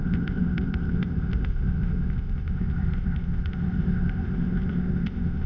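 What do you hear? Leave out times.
Motorcycle engine running at road speed.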